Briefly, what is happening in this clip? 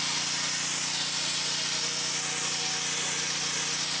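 Pressure washer with a wet sandblasting attachment blasting water and sand onto a rusty steel cement mixer frame, stripping paint and rust to bare metal: a steady spray hiss with a steady low hum underneath.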